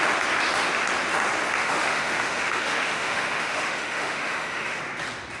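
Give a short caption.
Audience applauding.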